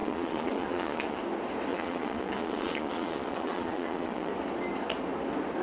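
Close-up mouth sounds of someone chewing a soft bread sandwich, with a few faint wet clicks and a sharper click about five seconds in, over a steady background hiss.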